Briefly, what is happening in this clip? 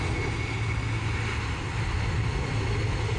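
Boeing 747 freighter's four jet engines at takeoff thrust: a loud, steady roar with a thin whine as the jumbo rolls down the runway and climbs away.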